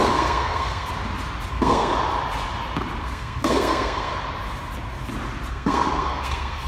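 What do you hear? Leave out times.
Tennis rally.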